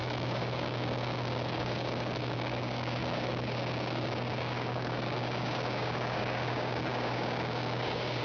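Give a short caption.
Biplane's piston engine and propeller running steadily, heard from the cockpit as a loud, unchanging drone: a strong low hum over a dense rushing noise.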